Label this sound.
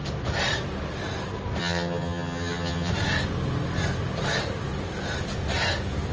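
breathing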